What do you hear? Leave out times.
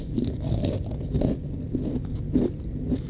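Close-up eating sounds: a metal spoon clicking and scraping against styrofoam boxes, and chewing of fried rice with chicken liver and gizzard.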